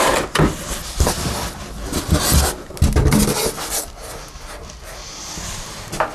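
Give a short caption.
Packing being handled in a cardboard box.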